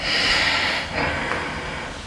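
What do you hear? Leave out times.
A person breathing heavily and audibly close to the microphone.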